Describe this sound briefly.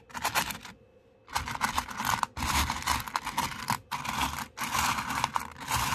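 Rough opal pieces, potch and colour, clattering and scraping against each other as fingers stir through the pile.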